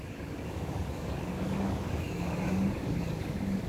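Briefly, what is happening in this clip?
Steady low rumble of road traffic.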